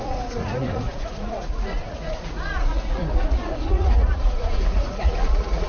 Sounds from the former slave market in 2004
Marrakesh, Morocco